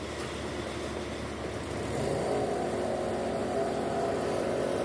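Concrete mixer truck's diesel engine running while it discharges concrete down its chute. About two seconds in, the engine speeds up and grows louder, then holds at the higher speed.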